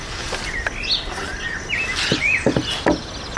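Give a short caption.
Hands-on food preparation: irregular knocks and clicks of utensils and kitchenware.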